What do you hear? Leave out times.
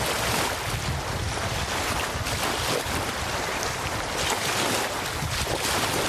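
Small wind-driven waves lapping and breaking on a sandy lakeshore, washing in again and again. Wind buffets the microphone throughout with a low rumble.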